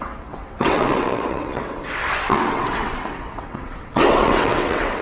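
Tennis ball struck by racquets in a rally: two sharp hits about three and a half seconds apart, the later one a backhand, with a softer knock between them. Each echoes and fades slowly in the large hall.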